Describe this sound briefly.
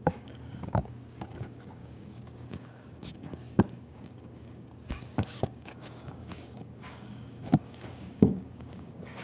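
Handheld phone being moved about: scattered, irregular knocks and rubbing against the microphone, over a faint steady hum.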